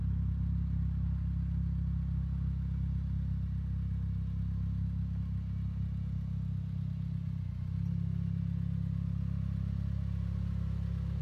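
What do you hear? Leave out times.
Turbocharged 2006 Acura RSX Type-S 2.0-litre four-cylinder engine idling steadily, a low, even exhaust drone with no revving.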